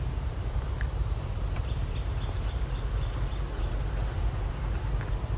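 A chorus of insects buzzing steadily at a high pitch, with a low steady rumble underneath and a few faint short chirps.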